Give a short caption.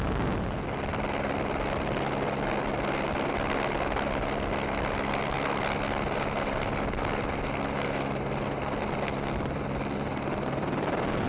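Helicopter rotor and engine running with a steady, loud drone, picked up aboard the helicopter. A low steady hum within it cuts out and comes back a few times.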